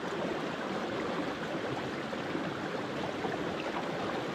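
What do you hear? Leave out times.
Shallow stream flowing over rocks in small riffles, a steady, even babble of water that does not change.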